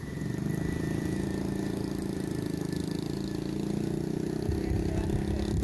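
A small engine running steadily, its hum getting louder about half a second in. From about four and a half seconds in, low irregular thumps on the microphone.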